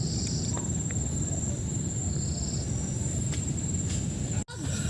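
Insects, most likely crickets, trilling in one steady high-pitched tone over a low rumbling background, with a few brief higher chirps; the sound drops out for an instant near the end.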